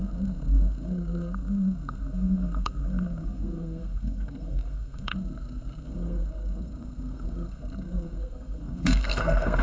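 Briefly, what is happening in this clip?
Underwater sound picked up by a camera in lake water.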